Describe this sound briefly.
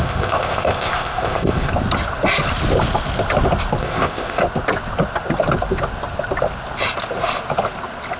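Water lapping and knocking against a bass boat's hull.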